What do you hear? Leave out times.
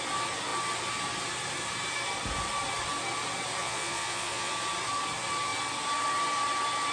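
A compact Conair hair dryer is plugged in with a couple of clicks.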